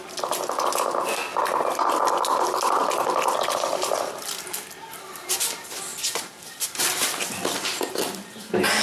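Beaten egg and chopped onion being stirred in a steel kadhai: rapid scraping and clinking against the metal bowl for about three and a half seconds from about half a second in, then a few scattered clinks, with a short louder scrape or rustle near the end.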